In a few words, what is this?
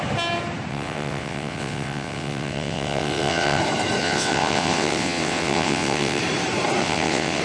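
train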